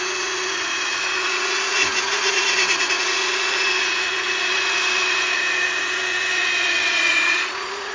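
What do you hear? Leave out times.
Handheld electric rotary polisher whining steadily as its buffing pad works rubbing compound into a tractor's painted body panel. The motor's pitch shifts a few times as pressure on the pad changes.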